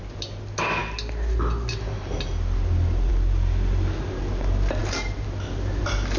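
Metal chair-frame tubes clinking and knocking as they are handled and fitted together, a scatter of sharp taps over a low rumble that swells in the middle.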